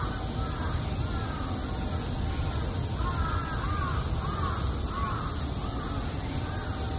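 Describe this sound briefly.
Steady high-pitched insect drone with birds calling repeatedly over it.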